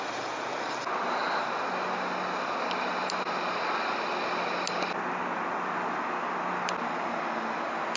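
Steady outdoor rushing noise with three sharp clicks spread through it, one every one and a half to two seconds.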